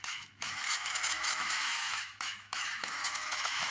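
Battery-powered toy drill whirring in short runs as it drives a plastic screw into a toy truck's chassis, stopping and starting with several sharp clicks between runs.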